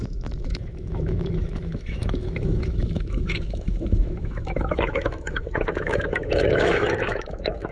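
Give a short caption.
Water gurgling and rushing over an underwater action camera, coming in irregular surges, as a spearfisher swims and rises through the water.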